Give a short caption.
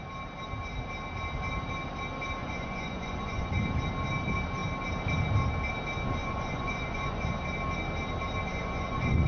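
EMD GP9 diesel locomotive approaching a grade crossing, its low engine rumble growing louder as it nears, while the crossing signal bell rings steadily.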